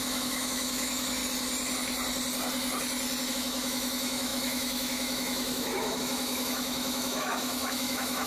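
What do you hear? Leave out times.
A motor or small engine running steadily at constant speed: an even hum with a fine, rapid pulse.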